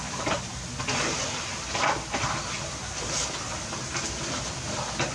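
A few light knocks and clatters as a baby pigtail macaque climbs about on plastic buckets, over steady background noise. The loudest knock comes about one and a half seconds in.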